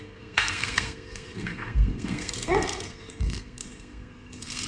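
Plastic piping bag crinkling and rustling in a few short bursts as it is squeezed and handled, with a brief rising squeak about halfway through.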